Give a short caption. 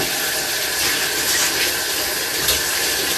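Kitchen tap running steadily into a sink, with water splashing off the basin.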